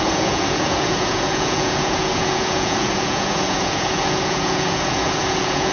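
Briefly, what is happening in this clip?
Tram running along its track at an even pace: a steady rumble of wheels on rails with a held hum from the drive underneath.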